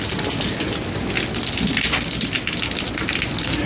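Handling noise from a camera phone being moved around: irregular faint crackles and rustling on the microphone.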